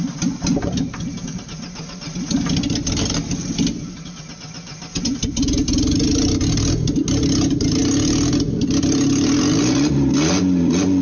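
Car engine revving hard. From about four and a half seconds in it is held flat out at high revs in one steady, loud drone, and the sound cuts off abruptly near the end.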